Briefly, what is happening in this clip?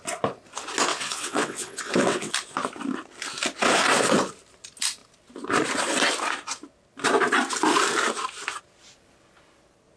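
A pocket knife slitting packing tape on a cardboard shipping box: bursts of tape tearing and cardboard rustling, with a few sharp clicks and taps.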